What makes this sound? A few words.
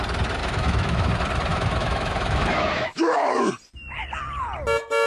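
tractor engine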